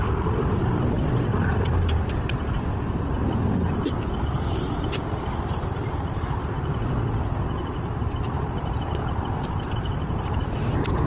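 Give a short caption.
A hoe chopping into grassy soil: scattered dull knocks and scrapes over a steady low rumble.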